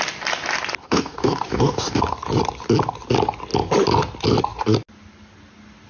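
A French bulldog and a cat eating from a small cup held out by hand: quick rhythmic eating and breathing noises, about three a second, starting about a second in and cutting off suddenly about five seconds in.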